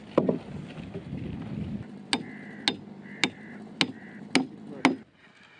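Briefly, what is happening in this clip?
Hammer blows on timber.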